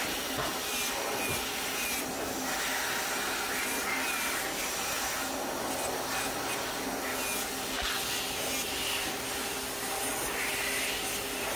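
A small motor running steadily, with intermittent rubbing strokes as a nail is filed and reshaped.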